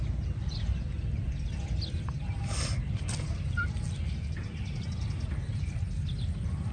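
Outdoor ambience: a steady low rumble of wind on the microphone with faint, short, high chirps scattered throughout, and a brief rustle about two and a half seconds in.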